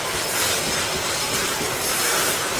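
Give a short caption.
Coal-loaded hopper wagons of a long Babaranjang coal train rolling past slowly: a steady rumble and clatter of wheels on rail.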